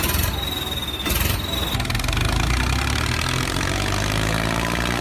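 An engine starts running steadily about two seconds in, with a low, even hum. Before it come two short noisy bursts with a steady high tone between them.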